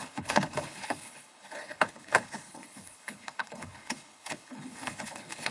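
Light plastic clicks and taps as an overhead dome light's plastic lens cover is handled and pressed against its housing, with two sharper clicks about two seconds in.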